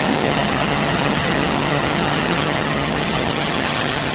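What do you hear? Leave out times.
Sea waves washing over a rocky shoreline.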